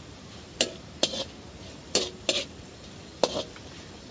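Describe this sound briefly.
Food frying in a pan with a steady sizzle.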